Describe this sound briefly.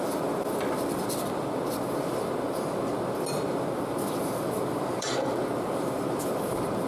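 Metal hand tools clinking on a workbench as a wrench is picked up: a few sharp clinks spread out.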